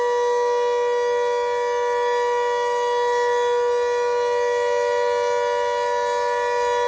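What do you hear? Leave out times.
Emergency-alert alarm tone: several pitches sounding together, held steady without a break or change in pitch, at a constant loud level.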